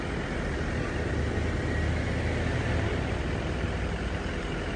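Motor vehicle engine idling, a steady low rumble that swells a little through the middle and eases again.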